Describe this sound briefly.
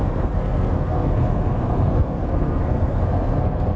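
Steady engine and tyre-on-road noise heard from inside a motorhome's cab cruising at highway speed.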